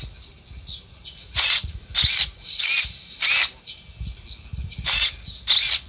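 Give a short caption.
Hobby servo motors whirring in short bursts as they swing the robot's side doors open and shut.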